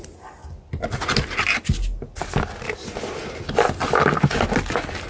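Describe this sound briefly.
Cardboard box and packaging rustling and scraping as hands pull a dome CCTV camera and its cardboard insert out of the box, with irregular crinkles and small knocks.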